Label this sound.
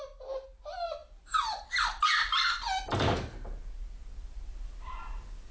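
puppy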